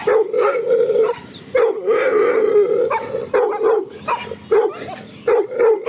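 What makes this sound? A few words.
dog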